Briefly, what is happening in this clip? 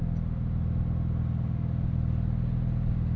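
Jeep Wrangler engine running low and steady near idle while rock crawling up a granite ledge.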